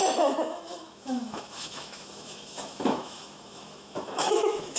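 A paper towel crinkling as it is handled and wiped across the mouth, with a few short wordless vocal sounds.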